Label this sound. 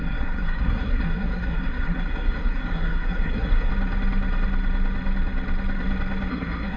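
motorcycle engine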